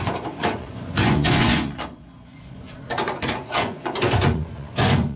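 Impact wrench run in several short bursts to drive a bolt down through the trunk floor while the bolt head is held with a wrench. The longest burst comes about one and a half seconds in and a shorter one near the end, with small metal clatter between.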